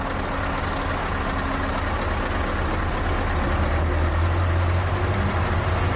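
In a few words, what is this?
truck engine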